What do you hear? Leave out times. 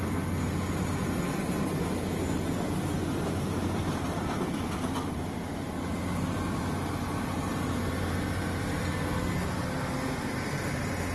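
Heavy diesel machinery of a track renewal train running steadily at work: a loud, constant deep engine hum with a rattle of working gear over it.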